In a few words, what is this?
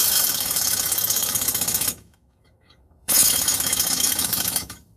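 air wrench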